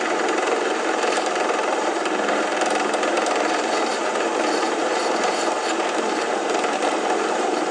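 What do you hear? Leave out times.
Benchtop drill press running steadily, its twist bit cutting into a spacer held in a vise.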